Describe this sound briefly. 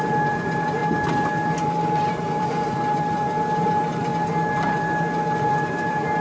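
Sole treadmill running: a steady motor hum with a constant whine over it, and a few short knocks.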